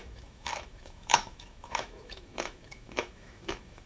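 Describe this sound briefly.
Biting into and chewing dry, crumbly black edible clay, crunching.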